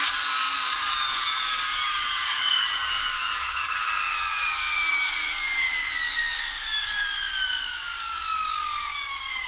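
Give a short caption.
Flywheel friction motor of a Tonka Clutch Popper toy car spinning freely, a whine that falls slowly and steadily in pitch as the flywheel coasts down.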